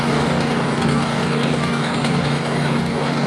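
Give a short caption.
Toro ProCore 648 walk-behind core aerator running steadily, its engine driving the hollow tines that punch cores out of the putting green.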